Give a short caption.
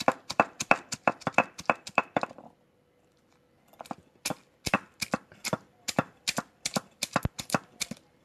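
Stone roller of an ammikkal grinding stone knocking down on field crabs on the stone slab, lightly crushing the crab pieces and claws for crab rasam.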